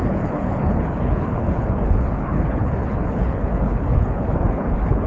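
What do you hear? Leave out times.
Steady low rumbling outdoor noise with an uneven, fluttering loudness, and faint high chirping over it.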